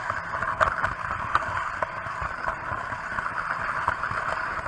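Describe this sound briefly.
Märklin H0 model train running along the layout: a steady whir from its motor and drive, with a stream of small clicks from the wheels rolling over track joints and points.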